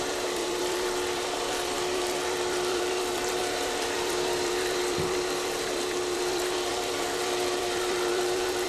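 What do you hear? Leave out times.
Automatic spiral gold panning machine running: a steady electric hum from its water pump and motor under the even hiss and splash of water spraying from the spray bar onto the spiral pan.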